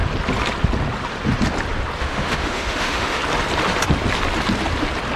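Wind buffeting the microphone over small waves lapping against a kayak hull, a steady low rumble with scattered little slaps of water.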